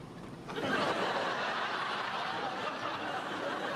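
Studio audience laughing, swelling up about a second in and carrying on steadily.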